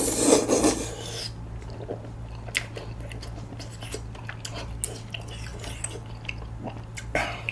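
A mouthful of saucy tteokbokki rice cakes being sucked in with a loud rasping slurp lasting about a second, then wet chewing with many small sticky mouth clicks.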